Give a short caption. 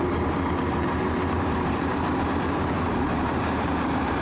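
Shantui crawler bulldozer's diesel engine running steadily under load as it pushes a pile of soil and rock with its blade: a loud, continuous machine noise over a low hum.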